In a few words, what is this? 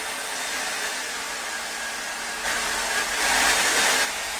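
hair dryer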